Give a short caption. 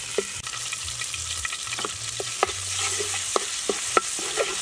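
Garlic and spice paste frying in hot oil in a non-stick wok, a steady sizzle.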